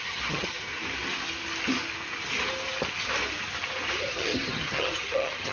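Silicone spatula stirring boiled macaroni and vegetables through a thick sauce in a metal pan: soft wet squelching with a few light clicks of the spatula against the pan, over a steady faint hiss.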